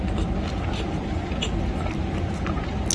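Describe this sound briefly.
Close-miked chewing of a mouthful of kimbap (Korean seaweed rice roll), with faint scattered mouth clicks and smacks.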